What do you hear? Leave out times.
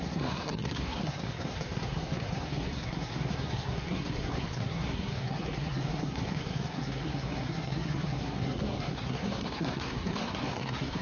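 Harley-Davidson touring motorcycle's V-twin engine idling steadily, loud and close.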